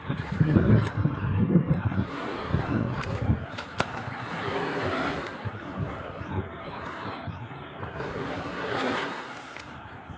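Wind buffeting the microphone in uneven gusts, with choppy water sloshing against the hull and outrigger of a wooden outrigger boat and a few light knocks.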